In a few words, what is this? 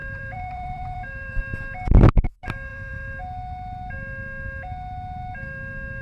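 crossing alarm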